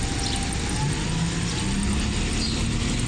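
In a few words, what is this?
bus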